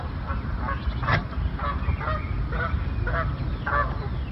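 Geese honking repeatedly, short separate calls about two a second, over a steady low rumble of wind.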